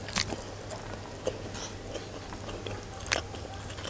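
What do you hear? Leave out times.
Close-miked chewing of fried rice, with soft mouth clicks and a few sharper clicks and scrapes of a wooden spoon on the plate.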